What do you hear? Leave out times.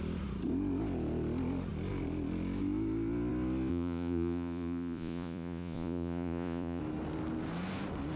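Motocross bike engine being ridden hard, its pitch repeatedly climbing under throttle and dropping as the rider shuts off.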